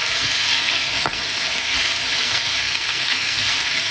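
Tofu and chopped vegetables sizzling in olive oil in a frying pan as they are stirred, with one sharp knock about a second in.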